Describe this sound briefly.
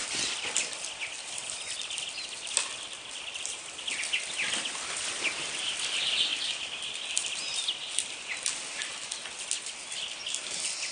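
A flock of small finches at a seed feeder calling, with many short high chirps and ticks overlapping throughout.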